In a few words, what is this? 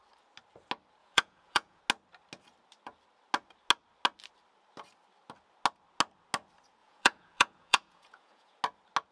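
machete chopping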